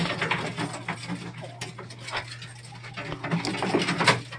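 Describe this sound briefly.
Young coturnix quail in a wire cage calling softly, with many small clicks and scratches from pecking and moving about, over a steady low hum.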